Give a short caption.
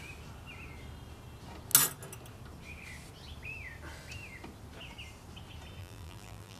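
Sharp metallic clinks and taps from handling brake hard lines and their fittings.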